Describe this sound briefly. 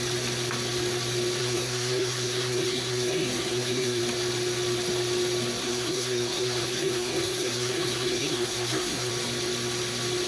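KitchenAid multicooker's stir tower motor running with a steady hum as its paddle stirs food in the cooking pot.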